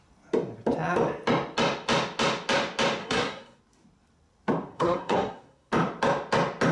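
A mallet tapping a phenolic tube spacer into the drilled hole of a wooden tiller, in quick runs of sharp blows at about four a second, with a pause of about a second near the middle.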